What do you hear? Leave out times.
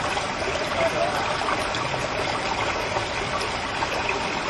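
Shallow forest stream flowing steadily over rocks, a faint even rush of water.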